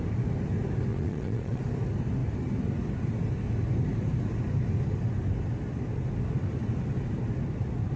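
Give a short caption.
A moving car heard from inside the cabin.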